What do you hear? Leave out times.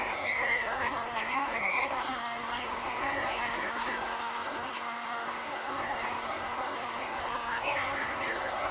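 Many distant birds calling: short chirps and whistles scattered throughout, faint, over a steady background hiss.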